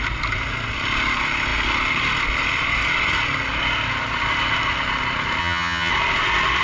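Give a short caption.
Dirt bike engine running steadily at riding speed on a dirt track, with wind noise buffeting the helmet-mounted microphone.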